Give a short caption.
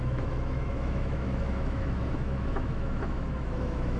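Massey Ferguson 5445 tractor's 4.4-litre Perkins four-cylinder common-rail diesel running steadily as it drives, with a steady whine that wavers slightly in pitch over a deep engine hum.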